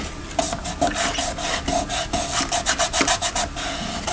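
Fingers rubbing and pressing on a cardstock gift box as its glued base is pressed down so the glue tabs grab: a faint, quick run of short scratchy rubs.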